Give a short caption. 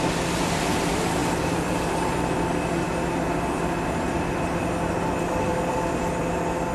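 Heritage diesel locomotive running, a steady humming engine note with a higher whine above it, slowly fading.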